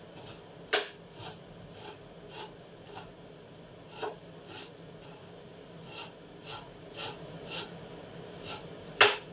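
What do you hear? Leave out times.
Chicken adobo cooking in a lidded pan on a gas burner.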